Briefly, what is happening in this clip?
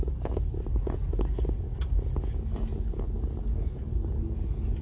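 Car driving slowly, heard from inside the cabin: a steady low road rumble with scattered light clicks and ticks.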